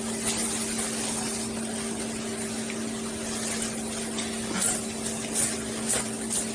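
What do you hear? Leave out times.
A steady electrical or mechanical hum with two fixed tones.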